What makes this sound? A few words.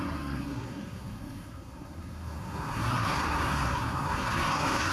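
car exhaust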